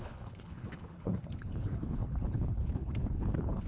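Wind buffeting the microphone over waves splashing and slapping against a kayak. It gets louder a little over a second in.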